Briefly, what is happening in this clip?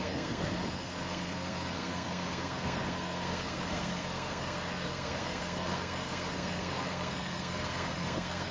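Diesel engine of a sugar-cane elevator (loader) running steadily, mixed with the dense noise of cut cane being carried up the elevator and dropped into a punt.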